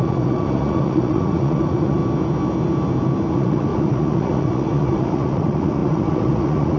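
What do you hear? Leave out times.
Cabin noise of a Boeing 737 MAX 8 in flight, heard from a window seat beside the wing: the steady drone and rush of its CFM LEAP-1B engine and the airflow, with a few thin steady whine tones above it.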